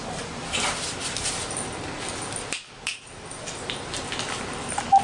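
A dog gives a short, loud bark or yelp near the end, after faint clicks and scuffles of dogs at play on a hard floor.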